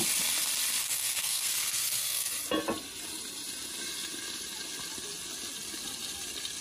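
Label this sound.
frying pan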